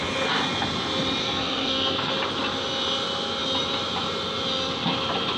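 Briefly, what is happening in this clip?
SANY crawler excavator's diesel engine and hydraulics running steadily under load as it digs sand and loads it into a truck.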